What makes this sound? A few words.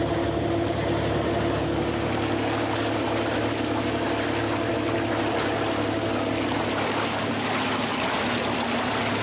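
electric boat motor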